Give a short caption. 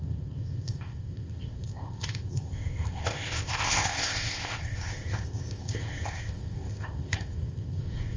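Chewing and biting of a crispy pastry hazelnut cream-cheese tart.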